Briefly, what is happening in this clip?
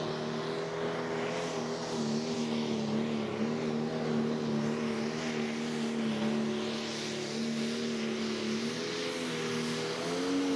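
Diesel engine of a modified John Deere pulling tractor running flat out under heavy load while dragging the weight sled, a steady deep engine note.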